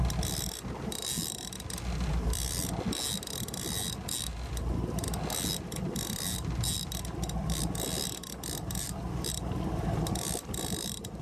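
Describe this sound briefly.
Trolling reel being cranked continuously, its gears and clicker ratcheting rapidly as a hooked fish is reeled in, over a low rumble.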